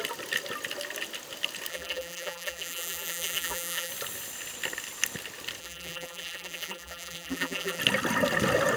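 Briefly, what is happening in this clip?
Scuba diver's regulator breathing underwater: a brief high hiss of inhalation.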